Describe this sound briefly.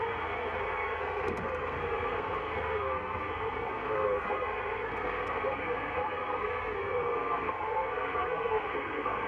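President Lincoln II+ CB radio receiving channel 19 in AM, giving a steady jumble of overlapping, unintelligible voices and interference.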